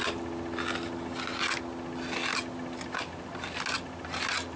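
Bondo body filler being scraped and smoothed onto termite-damaged wood in about seven short strokes, a little under a second apart.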